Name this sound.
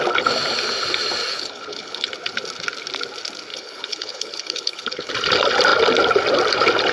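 water bubbles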